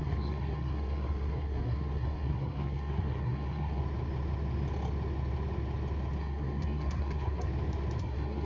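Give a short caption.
Cummins ISL9 diesel engine of a NABI 40-foot transit bus running steadily, heard from inside the bus as a constant low rumble.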